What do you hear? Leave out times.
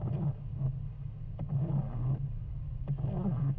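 Car driving on a wet mountain highway, heard from inside the cabin: a steady low drone of engine and tyres. Short, frequent mid-pitched sounds come and go over it.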